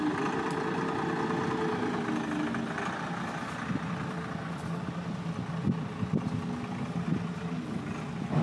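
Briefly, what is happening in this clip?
Heavy equipment engine idling with a steady hum whose pitch wavers slightly.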